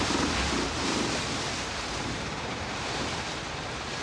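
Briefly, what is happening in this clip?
Wind buffeting the microphone over the steady rush of water, a loud even noise with no clear pitch.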